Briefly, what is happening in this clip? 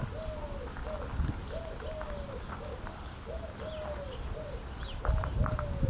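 A dove cooing over and over in short phrases of two or three notes, with small birds chirping faintly in the background.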